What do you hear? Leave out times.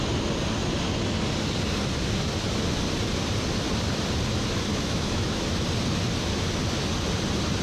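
Steady, unbroken rush of mountain-stream water flowing over rocks.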